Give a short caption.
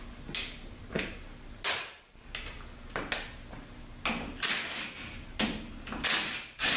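3/8-inch 20-volt cordless impact gun with a T25 Torx bit run in many short trigger pulls, spinning out the valve body bolts of a 48RE transmission.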